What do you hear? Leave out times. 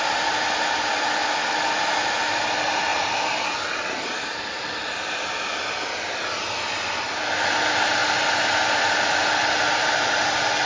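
Heavy-duty hair dryer blowing on high heat, a steady rush of air with a motor whine.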